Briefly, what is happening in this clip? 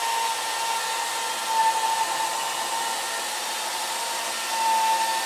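Electric chainsaw unit of a Logosol chainsaw mill ripping lengthwise through a log: a steady motor whine over the noise of the chain cutting, the pitch sagging slightly now and then under load.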